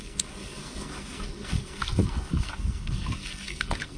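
Water sloshing and swishing in irregular surges as a long-handled dip net is pushed through a shallow, weedy irrigation ditch.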